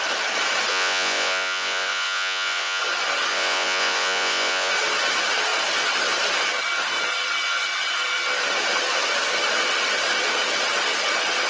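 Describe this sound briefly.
Bernardo BF 30 G milling machine's spindle running as an end mill cuts aluminium.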